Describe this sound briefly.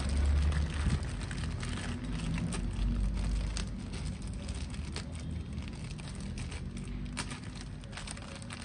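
Plastic bag and wrapping crinkling and rustling as it is handled and pulled off a new exhaust silencer, with many small scattered clicks.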